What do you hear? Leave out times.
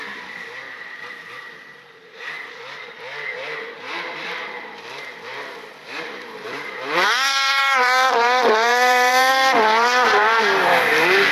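Snowmobile engine revving as the sled rides across a snowy field, fading as it moves off.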